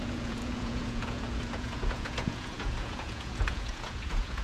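Light rain just beginning to fall: a soft steady hiss with scattered drops ticking, over a low rumble that swells a few times.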